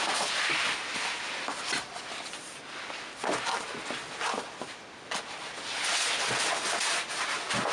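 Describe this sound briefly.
Shoes being handled and set down on a pile of footwear: irregular rustling with scattered soft knocks and clicks.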